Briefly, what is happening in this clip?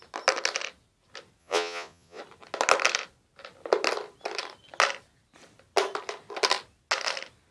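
Iron nail clattering inside a clear plastic food container as the container is turned over again and again.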